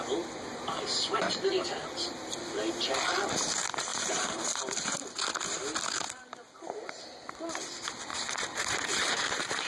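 Paper mailer envelope being handled and torn open: irregular crackling and crinkling with small knocks and rustles from the camera being handled, and a brief lull about two-thirds of the way through.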